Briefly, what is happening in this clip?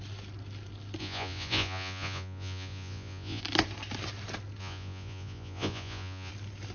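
Plastic bubble wrap crinkling and crackling in irregular bursts as a wrapped box is handled.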